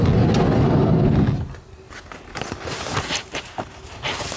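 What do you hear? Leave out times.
Things being handled and put away inside the small van: scrapes, rustles and knocks.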